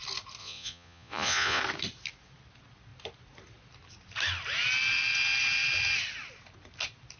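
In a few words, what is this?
electric screwdriver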